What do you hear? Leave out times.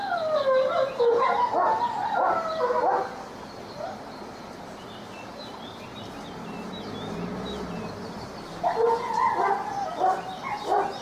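German shepherd dog whining and grumbling in bouts, a sulky complaining sound.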